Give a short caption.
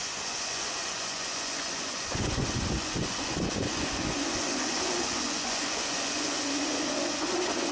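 Cardboard cartons rolling along a gravity roller conveyor, the rollers giving a wavering rumbling hum as the boxes pass.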